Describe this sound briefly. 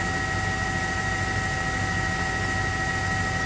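Helicopter turbine and rotor noise: a steady drone with several high, held whines on top and a faint low pulsing underneath.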